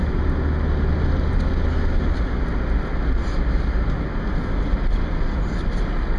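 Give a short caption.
Steady road and engine noise inside a moving car's cabin, with a deep low rumble.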